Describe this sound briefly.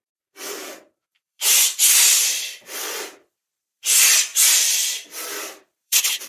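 A woman's heavy, forceful breaths.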